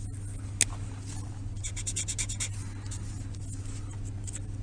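Drawing marker making a brief run of quick scratchy strokes on paper about two seconds in, after a single click just under a second in, over a steady low hum.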